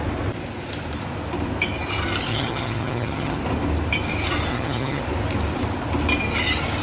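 Lentil-batter pakodi deep-frying in hot oil in a steel kadhai, a steady sizzle, with a metal slotted spoon stirring them and scraping against the pan three times.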